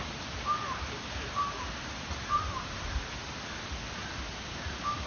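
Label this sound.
bird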